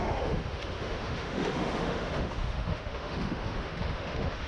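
Water sloshing and splashing at a camera mounted at the waterline of a kayak, with heavy wind buffeting the microphone. A short pitched sound that rises and falls comes right at the start.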